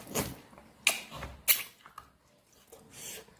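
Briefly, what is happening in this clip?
Close-up eating sounds: a man chewing a handful of pork and rice.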